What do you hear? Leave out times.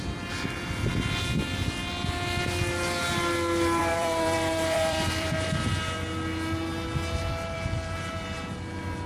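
Homemade radio-controlled F-22 model plane's motor and propeller whining in flight.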